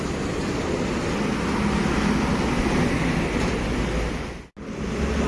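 Busy city street traffic: motorcycles and trucks passing, a steady rumble of engines and tyres. It breaks off for a moment near the end and then resumes.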